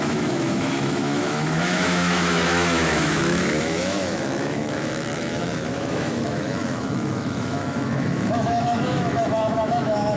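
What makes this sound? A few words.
motorcycle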